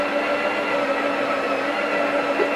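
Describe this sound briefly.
Breville Oracle espresso machine's built-in conical burr grinder grinding coffee into the portafilter. A click and a quieter hum come first.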